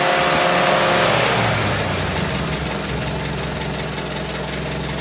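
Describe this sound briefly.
UAZ-469 off-roader's engine running hard while the vehicle is winched out of mud. It rises to raised revs, holds, swings up and down several times.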